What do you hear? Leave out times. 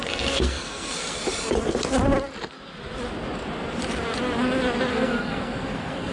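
Honeybees buzzing steadily around an open hive during an inspection, a wavering hum.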